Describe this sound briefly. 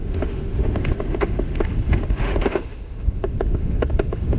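Mountain bike descending a dirt and gravel trail: heavy wind rumble on the microphone, with tyres crunching over the ground and the bike's chain and frame rattling over bumps.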